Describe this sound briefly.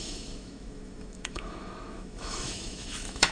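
Paper pages of a small instruction booklet rustling and crinkling as they are handled.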